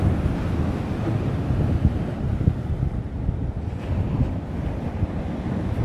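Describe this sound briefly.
Sea surf breaking and washing over shoreline rocks, a steady rushing wash, with wind buffeting the microphone in a low rumble.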